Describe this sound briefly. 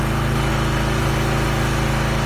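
Gas engine of a Huskee log splitter running steadily.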